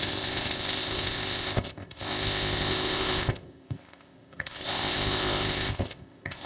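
Industrial sewing machine stitching in three runs of a second or two each, with short stops between, as it sews elastic cord onto fabric through an elastic shirring foot tightened to gather the fabric. A few light clicks come near the end.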